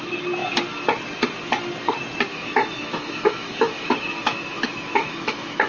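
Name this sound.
juggling clubs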